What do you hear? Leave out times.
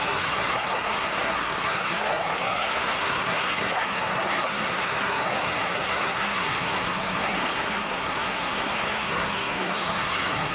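A large vehicle's engine running steadily at low speed.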